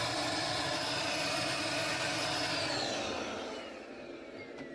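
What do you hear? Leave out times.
Small vacuum cleaner running with a high steady whine as it sucks cut plastic and glue chips from around a washing machine's agitator shaft.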